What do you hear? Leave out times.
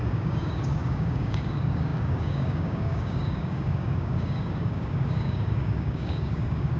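Steady low rumble of outdoor background noise.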